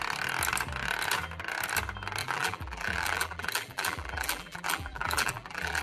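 LEGO pinball table in play: plastic flipper beams clacking as they are flicked and a plastic ball rattling over the LEGO studs and knocking against the brick walls, in many sharp irregular clicks.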